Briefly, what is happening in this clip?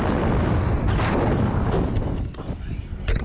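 Wind buffeting the microphone of a camera in tandem paraglider flight: a loud, rough, steady rush heaviest in the low range.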